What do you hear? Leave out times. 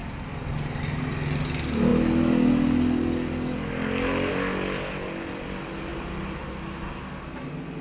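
A motor vehicle passing by.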